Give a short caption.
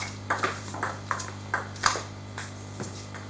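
Table tennis rally.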